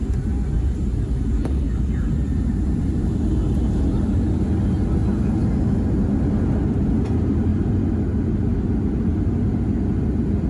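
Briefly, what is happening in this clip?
Loud, steady rumble inside the cabin of a Boeing 757-300 rolling out on the runway after touchdown: engine noise and wheel rumble as the jet slows.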